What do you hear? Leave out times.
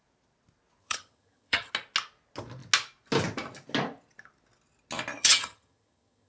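Objects being handled in a ceramic sink.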